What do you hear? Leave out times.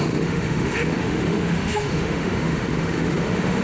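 Street traffic: motor vehicles and motorcycles running nearby, a steady rumble.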